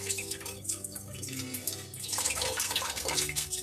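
Water splashing and running as rice is rinsed by hand in a woven bamboo basket, the splashing thinning a little past halfway.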